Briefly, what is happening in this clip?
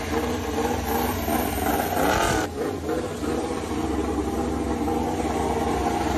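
Yamaha YZR-M1 MotoGP bike's inline-four engine running at a steady idle just after being started.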